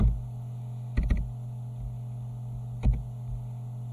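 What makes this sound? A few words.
computer keyboard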